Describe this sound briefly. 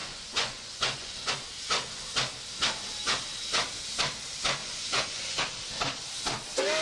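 Nickel Plate Road 2-8-4 Berkshire steam locomotive No. 765 working hard on the approach.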